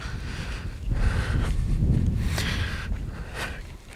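Wind rumbling on an outdoor microphone, swelling louder through the middle, with the soft breaths and footsteps of a man walking.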